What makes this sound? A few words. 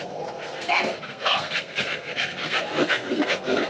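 dog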